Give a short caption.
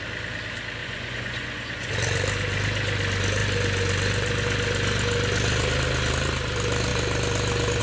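Mahindra tractor's diesel engine running steadily while pulling a tine cultivator through a field.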